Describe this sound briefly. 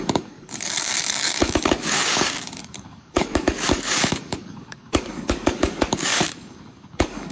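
A bank of ten 1.2-inch 'bazooka' roman candles firing together.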